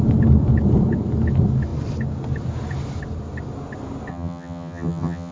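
Turn-signal indicator ticking steadily, a little over twice a second, inside a Mazda Biante's cabin over a low road and engine rumble that fades as the car slows for a turn. There is a brief knock near the end.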